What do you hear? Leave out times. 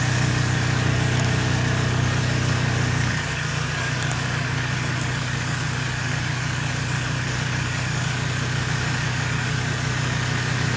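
Telehandler's diesel engine running steadily. Its note shifts down and back up a few times as the boom lifts the load.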